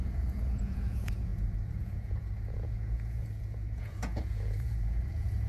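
Inside the cabin of a 1960 Chrysler 300-F, its 413 V8 running at low speed with a steady low rumble. A couple of faint clicks come about a second in and again about three and a half seconds in.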